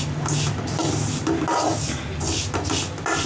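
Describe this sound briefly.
Rolled oats dry-roasting in a pan, stirred with a spatula.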